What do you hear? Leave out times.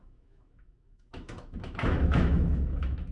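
Louvered wooden closet doors being handled and pulled shut: a few light knocks.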